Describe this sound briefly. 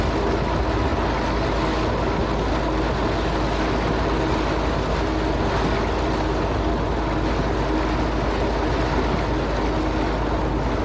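Truck driving on the highway in heavy rain: a steady engine drone under an even hiss of rain and tyres on the wet road.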